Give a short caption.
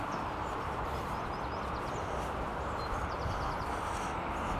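Steady rush of distant road traffic, with faint engine hum coming and going and a few sharp clicks.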